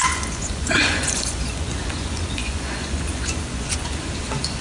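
Wet aquarium weed lifted out of a bowl of water and let fall back, with a short splash and dripping right at the start and again about a second in, then faint small drips and wet rustles.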